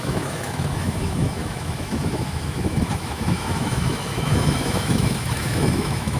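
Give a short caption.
Riding noise from a camera mounted on a moving motorcycle: wind buffeting the microphone over the drone of the engine and tyres, steady throughout.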